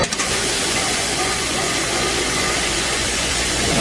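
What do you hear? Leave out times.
KOTEC Newrun 7 beam drilling machine drilling holes in a steel beam: a steady hissing machining noise.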